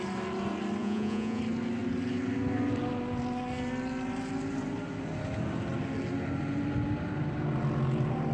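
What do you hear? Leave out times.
A pack of GT race cars accelerating out of a slow corner, one after another. Their engine notes overlap and rise in pitch again and again as each car pulls up through the gears.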